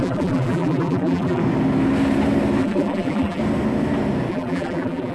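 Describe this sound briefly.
Mercedes-Benz Citaro bus's OM 457 hLA straight-six diesel engine idling steadily, heard from right behind the bus.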